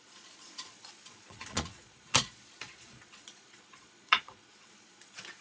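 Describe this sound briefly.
Food sizzling faintly in a pan.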